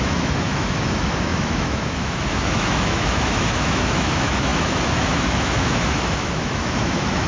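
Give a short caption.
The swollen, muddy Katsura River in spate.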